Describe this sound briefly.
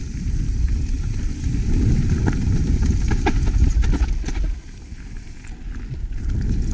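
Mountain bike rattling and knocking over rough dirt trail at speed, with wind rumbling on the microphone and many sharp clicks from the bike.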